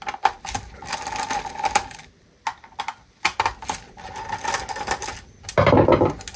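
Hand screwdriver backing small screws out of the back of a card reader: a run of small clicks and scrapes, with a faint steady tone under them for about two seconds, twice. About six seconds in comes a louder clatter as the screwdriver is put down on the wooden bench.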